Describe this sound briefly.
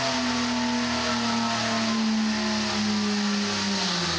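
Turbocharged diesel pulling tractors at full throttle against a weight-transfer sled, a high turbo whistle over the engine.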